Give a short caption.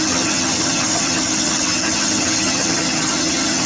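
Gorenje front-loading washing machine turning its drum in a wash tumble: a steady motor hum over laundry and water swishing in the drum, with an extra-high water level.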